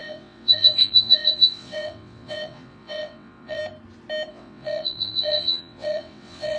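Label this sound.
patient monitor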